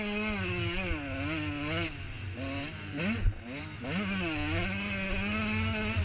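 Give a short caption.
85cc two-stroke motocross bike engine under hard riding, revving up and down as the throttle is worked.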